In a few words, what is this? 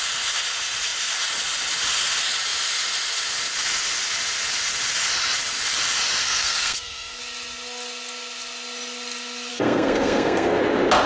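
torch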